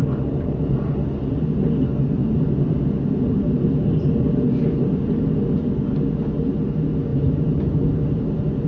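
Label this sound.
train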